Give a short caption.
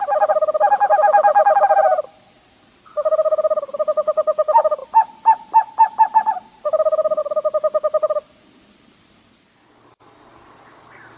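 Owl calling: quick runs of short hoots and rippling trills with short pauses between them.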